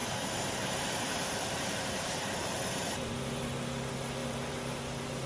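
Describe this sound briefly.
Steady running of engines and ground equipment on a flight line beside a C-5A Galaxy, with steady hums and a high whine.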